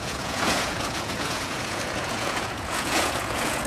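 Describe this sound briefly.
Plastic packing wrap crinkling and rustling as it is handled and pulled off a new motorcycle, with a few louder surges of crackle.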